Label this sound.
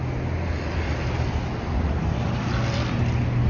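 city ambience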